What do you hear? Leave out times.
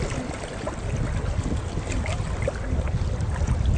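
Flowing river water rushing steadily close by, heavy in the low end.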